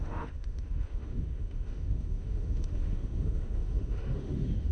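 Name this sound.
wind noise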